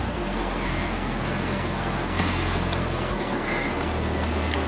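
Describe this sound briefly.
Wind blowing on the microphone over waves washing against jetty rocks: a steady rushing noise with an uneven low rumble, and a few faint high chirps.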